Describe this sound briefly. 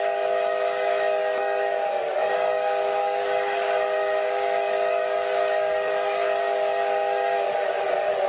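Steam whistle of Cumbres & Toltec K-36 No. 488, a 2-8-2 Mikado locomotive, blown as a tribute in one long unbroken chime chord.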